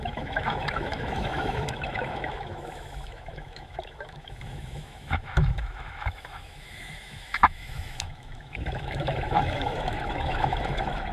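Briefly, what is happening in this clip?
Scuba diver breathing through a regulator underwater.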